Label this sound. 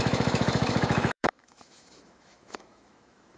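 tractor engine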